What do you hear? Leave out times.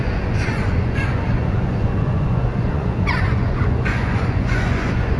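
Birds calling outdoors.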